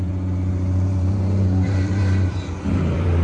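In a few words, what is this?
semi truck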